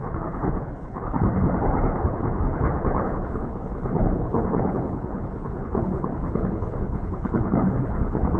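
A dense, muffled rumbling noise with constant crackling, swelling about half a second in and then holding steady.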